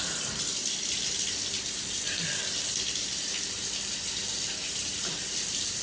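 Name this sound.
faucet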